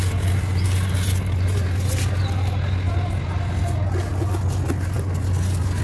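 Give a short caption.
Lumps of dry sandy clay being crumbled and rubbed between the fingers, grains and dust falling into a bowl with faint scattered ticks. Under it runs a steady low hum, which is the loudest sound.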